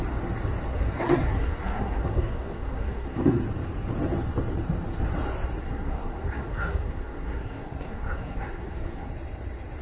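Electric commuter train heard from the driver's cab, running with a steady low rumble and a few knocks from the track. The sound gradually gets quieter as the train slows into a station platform.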